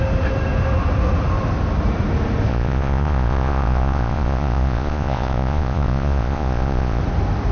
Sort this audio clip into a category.
Soundscapes > Urban